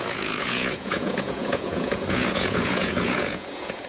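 Electric mixer beating yellow-tinted whipped cream (chantilly) in a glass bowl, a brief whip to bring it to the right stiffness. The motor noise runs with short knocks through it and stops near the end.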